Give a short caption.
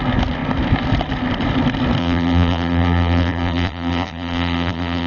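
Wind rushing and buffeting over the microphone of a camera mounted on a racing bicycle moving at about 20 to 25 mph.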